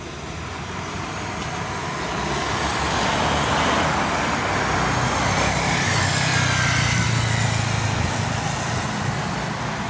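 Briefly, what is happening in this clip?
Road traffic.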